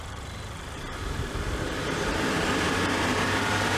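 A click, then the International semi truck's diesel engine turning over about a second in and settling into a steady, louder run as it starts on a jump from a car.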